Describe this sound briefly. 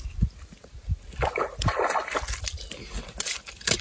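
Irregular crunching and crackling close to the microphone, many short sharp sounds all through, over a low rumble.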